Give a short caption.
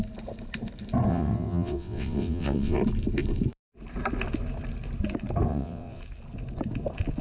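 Water noise picked up by an action camera in the sea during a breath-hold spearfishing dive.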